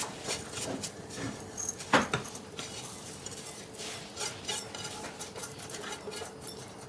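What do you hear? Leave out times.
Roasted vermicelli being scraped out of a nonstick frying pan into a cut-glass bowl with a silicone spatula.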